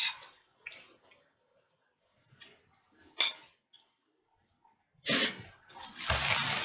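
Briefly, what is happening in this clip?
Eating at a plate of beef ribs: scattered small clicks and clinks of a plate and cutlery.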